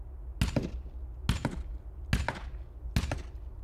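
Suppressed SIG MCX Rattler firing subsonic 300 Blackout, five sharp shots a little under a second apart, each followed a fraction of a second later by a fainter second crack. The rifle is being fired from about 90 yards away.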